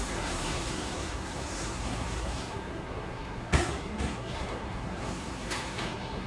Ln., Wuhua St., Sanchong Dist., New Taipei City - In the alley
In the alley
Rode NT4+Zoom H4n
New Taipei City, Taiwan, 15 March